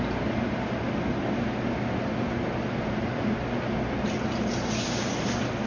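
Milk pouring from a plastic gallon jug into a plastic measuring jug, then a louder splashing pour near the end as it is tipped into the soup pot.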